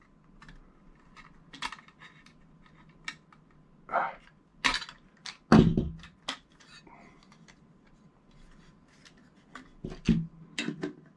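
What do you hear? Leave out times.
Flat-blade screwdriver clicking and scraping against a Midnite Solar Baby Box breaker enclosure and the breaker's small clips while prying the clips out: irregular light clicks and taps.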